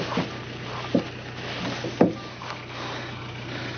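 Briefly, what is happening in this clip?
A vehicle engine idling steadily, with a few short knocks and clanks over it.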